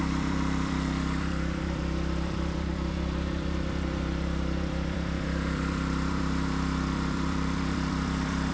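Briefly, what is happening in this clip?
Honda petrol water pump's small four-stroke engine running steadily while pumping water from a stream.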